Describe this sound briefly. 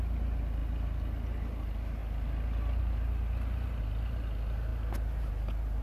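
Ford Ranger pickup's engine running as the truck drives slowly through deep snow: a steady low rumble.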